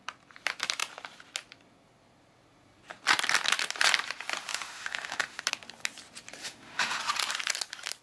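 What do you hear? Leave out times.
Plastic candy-kit wrapper and powder sachets crinkling as they are handled and unpacked, in irregular bursts with short pauses.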